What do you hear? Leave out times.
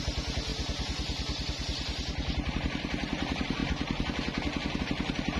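Engine-driven circular saw bench running with a steady, fast engine pulse.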